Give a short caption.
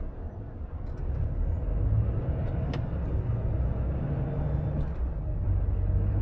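Cab sound of a Volvo FH 460's 13-litre six-cylinder diesel running as the truck drives slowly and comes to a stop.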